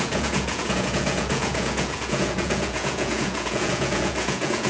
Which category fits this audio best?
Soundscapes > Urban